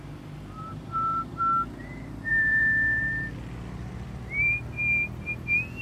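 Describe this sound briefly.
A person whistling a slow tune, one clear note at a time, some held and some sliding between pitches, in short phrases. A low hum runs underneath.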